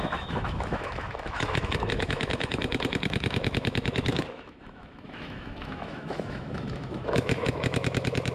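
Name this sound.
paintball marker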